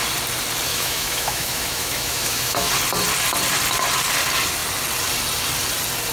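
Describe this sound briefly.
Wooden spatula scraping and tapping in a hot wok over a low sizzle as the stir-fried beef is lifted out.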